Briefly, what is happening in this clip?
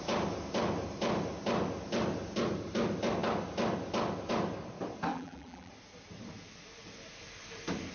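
Air-powered tool hammering on the aircraft's aluminium fuselage structure.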